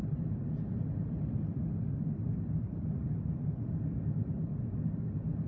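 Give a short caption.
Steady low cabin rumble inside an Airbus A330-203 climbing after takeoff: its two General Electric CF6-80E1 turbofans and the airflow past the fuselage, heard from a window seat over the wing.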